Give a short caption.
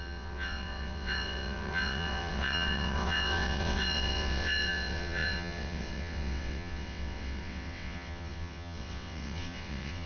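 CSX freight train passing at speed.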